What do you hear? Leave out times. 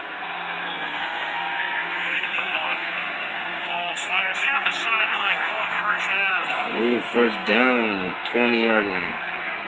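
A televised American football broadcast playing through a TV speaker: a steady stadium crowd roar under play-by-play commentary.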